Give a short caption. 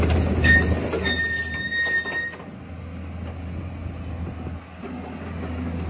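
Machine drone from RC construction vehicles, with a steady low hum that changes abruptly several times.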